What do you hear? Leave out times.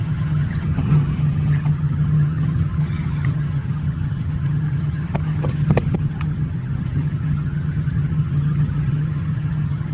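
A steady, loud low rumble, with faint brief rustles now and then.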